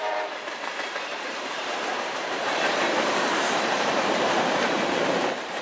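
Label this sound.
freight train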